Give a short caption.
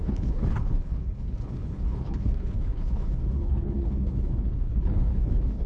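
Vehicle driving on a wet dirt road, heard from inside the cabin: a steady low rumble of engine and tyres, with occasional sharp ticks and knocks.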